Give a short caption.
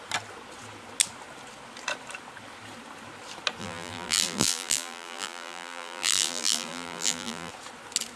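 Dry sticks snapping and knocking as they are handled and laid in a stone fire pit: irregular sharp snaps, a few quite loud.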